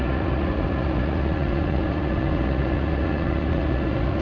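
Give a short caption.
Tractor engine running steadily while towing a loaded muck spreader, heard from inside the cab, with a steady hum and whine that hold at an even pitch throughout.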